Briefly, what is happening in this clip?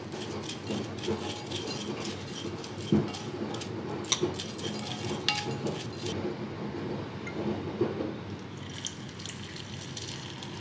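A spoon stirring rolled oats in a glass saucepan, clicking and scraping against the glass.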